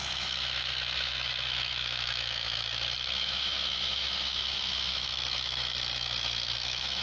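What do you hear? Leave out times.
Fiat 640 tractor's diesel engine running steadily under load as it pulls a cultivator through the soil.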